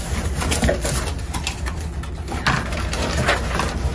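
Cardboard box being opened by hand: the flaps are folded back and the paper and packing inside are rustled, with a few scattered scrapes and taps.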